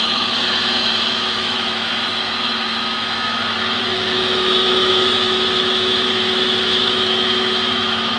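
Electric chili grinding machine running steadily while grinding fresh chili into paste: a constant motor hum with a high whine over it.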